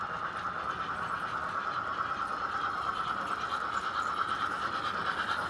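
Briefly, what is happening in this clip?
Tinplate Standard Gauge toy trains running on metal three-rail track: a steady rattling rumble of wheels and motors over the rails.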